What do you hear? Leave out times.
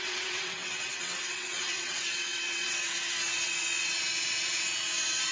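Angle grinder with a cut-off disc cutting through rectangular steel tube.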